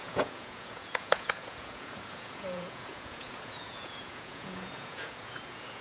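A rider dropping off a saddled horse onto the ground with a thud, followed by a quick run of sharp clicks and another knock near the end. A short bird chirp comes about halfway through.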